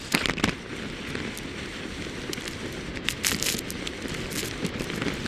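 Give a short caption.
Skier being towed at speed behind a snowmachine: a steady rush of wind on the camera microphone.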